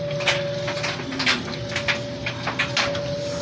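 A steady hum with one constant mid-pitched tone, broken by irregular sharp clicks and knocks, some of them close together.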